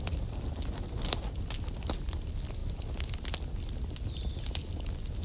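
Wood campfire crackling, with irregular sharp pops from the burning logs over a steady low rumble.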